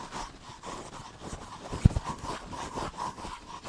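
Metal curry comb scraping over a horse's coat in repeated short strokes, with one sharp low thump about two seconds in.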